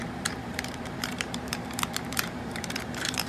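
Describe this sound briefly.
Small plastic clicks, snaps and rattles of a vintage G1 Hot Rod Transformers toy being folded into car mode by hand, parts clicking into place at irregular moments.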